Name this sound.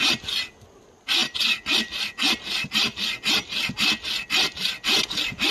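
saw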